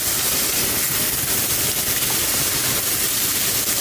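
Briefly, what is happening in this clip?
Scrambled eggs with bell peppers and onions sizzling quietly in a skillet on low heat while a rubber spatula stirs them.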